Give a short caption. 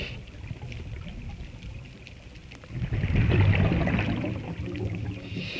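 Scuba diver breathing underwater through a regulator.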